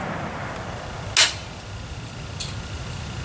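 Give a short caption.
DPMS Oracle AR-15 rifle firing 5.56 mm rounds.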